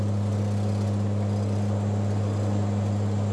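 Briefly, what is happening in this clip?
Cabin drone on the flight deck of a Bombardier Dash 8 Q400 in flight. Its Pratt & Whitney PW150A turboprops and six-bladed propellers give a steady low hum with a strong even tone, under a constant hiss.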